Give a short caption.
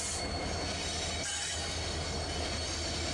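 Freight train behind a diesel locomotive rolling past on a curve.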